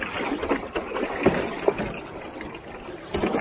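Double-bladed paddle strokes in the water, swishing and splashing in swells, with a couple of sharp clicks about one and a half seconds in.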